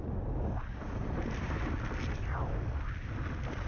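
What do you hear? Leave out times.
Wind buffeting a GoPro action camera's microphone, a loud steady rumble, while the snowkiter glides over snow-covered ice.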